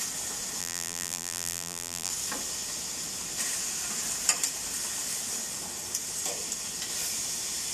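Marinated chicken pieces sizzling steadily in a square grill pan over a gas flame, with occasional sharp clicks of metal tongs against the pan as the pieces are turned; the loudest click comes about four and a half seconds in.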